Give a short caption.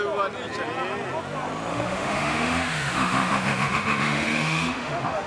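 Large escort motorcycle's engine passing close by, rising in pitch as it approaches and falling as it moves away, with crowd voices along the road.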